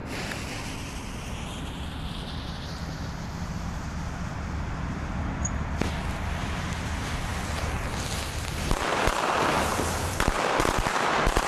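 Ring of Pyrotrade Color Thunder Black Edition black-powder firecrackers with preburners, lit by a torch lighter. A steady hiss of burning fuses and preburners slowly grows louder, with a single crack partway through. Then, near the end, a rapid string of sharp bangs comes as the crackers go off, described as nicely loud.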